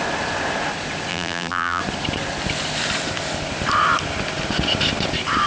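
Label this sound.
crow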